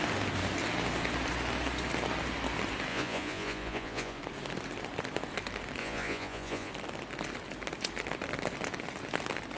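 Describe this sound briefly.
Rain falling steadily.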